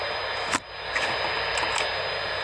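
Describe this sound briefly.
Steady radio static hiss from a receiver's speaker, cut on and off by clicks.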